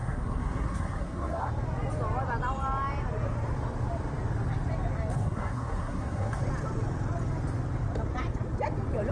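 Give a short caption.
Scooter and motorbike engines running in slow, packed street traffic, a steady low rumble, with people's voices talking over it.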